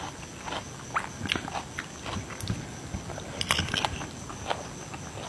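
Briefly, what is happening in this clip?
Close-miked chewing of crisp raw vegetables: irregular small crunches and wet mouth clicks.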